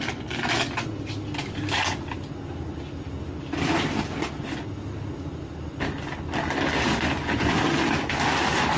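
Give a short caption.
Plastic bag crinkling and rustling in irregular bursts as frozen dumplings are taken out of it and put into a pan of ramen.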